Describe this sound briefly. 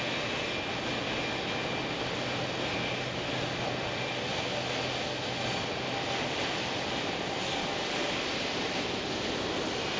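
Boeing 767 twin turbofan jet engines running at taxi power as the airliner taxis: a steady jet rumble and hiss at an even loudness.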